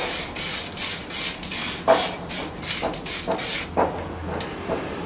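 Aerosol can of guide coat spraying in short, quick hisses, about three a second, dusting a light mist over a primed panel. The spraying stops about four seconds in.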